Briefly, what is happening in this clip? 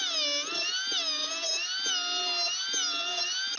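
Electric hand planer running and shaving a rough wooden beam.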